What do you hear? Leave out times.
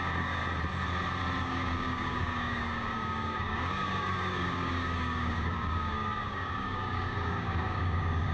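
Turbocharged flat-six engine of a 1982 Porsche 935 race car heard from inside its cockpit, repeatedly climbing in pitch and dropping back at each gear change as it laps the circuit.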